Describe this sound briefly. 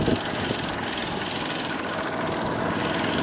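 Two-wheel walking tractor's single-cylinder diesel engine running under load as it churns through mud pulling a trailer.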